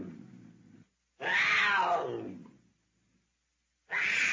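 Leopard calling in long, pitched calls that fall in pitch. One call ends about a second in, a second follows, and a third begins near the end.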